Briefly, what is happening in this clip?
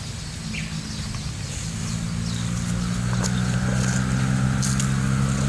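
Domestic cat purring while it is stroked.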